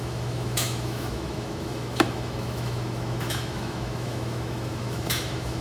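A large knife cutting through a baked pie crust, with four short scrapes and taps as the blade reaches the metal pan underneath; a sharp tap a little under two seconds in is the loudest. A steady low hum runs throughout.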